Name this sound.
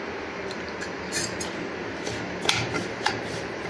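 spoon and pot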